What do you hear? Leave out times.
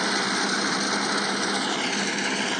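Tractor engine running under load while driving a PTO-powered straw chopper-reaper that is cutting and chopping wheat stubble: a steady, dense mechanical din of engine and whirring chopper.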